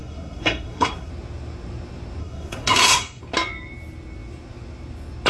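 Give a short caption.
Steel jack stand being set and adjusted under the raised UTV's rear suspension arm: a scattered series of sharp metal clinks and clanks, some ringing briefly.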